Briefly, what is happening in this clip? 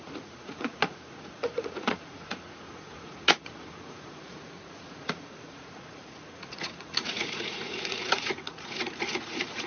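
Sharp plastic clicks and knocks as a food processor's lid and pusher are fitted.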